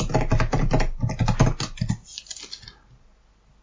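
Typing on a computer keyboard: a quick run of keystrokes for nearly three seconds, then it stops.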